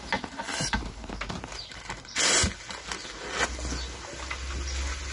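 One short rush of insecticide blown through a long lance onto a wasp nest, about two and a half seconds in, with faint clicks and taps around it.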